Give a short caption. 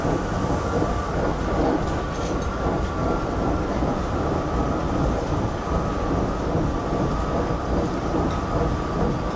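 A GE Silverliner IV electric multiple-unit railcar running along the line, heard from inside the passenger car.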